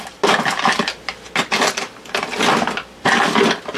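Crinkling plastic packaging being handled, in short irregular rustles.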